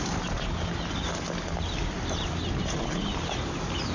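Footsteps on a dirt garden path with a steady low rumble, scattered soft clicks and faint bird chirps.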